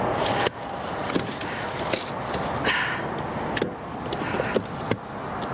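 Plastic drink bottles being grabbed and knocking together in a dumpster, with a metal reacher-grabber scraping among them and plastic trash bags rustling; several sharp knocks over a steady rustle.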